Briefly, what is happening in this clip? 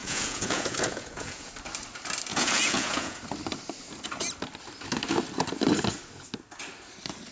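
Several trapped young wild pigs calling in loud, harsh bursts of squeals and grunts, with sharp clanks and rattles of the wire-mesh cage trap among them.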